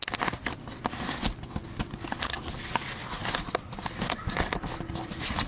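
Plastic bubble-wrap packaging crinkling and crackling as it is handled and unwrapped, a dense run of irregular crackles and rustles.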